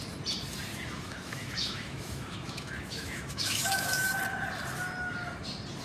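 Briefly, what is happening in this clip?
Crinkling and rustling of a thin plastic record sleeve and cardboard jacket as an old vinyl LP is handled and slid out, in a run of short crackles.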